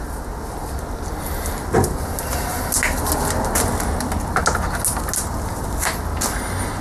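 A handful of sharp clicks and light knocks as a heavy metal casting is handled and set down on a stainless-steel kitchen scale; the clicks come irregularly, the sharpest about three seconds in, over a low steady hum.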